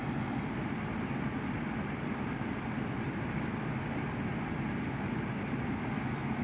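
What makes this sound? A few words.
machine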